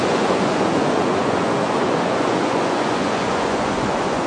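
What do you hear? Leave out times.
Sea surf breaking and washing up a sandy beach.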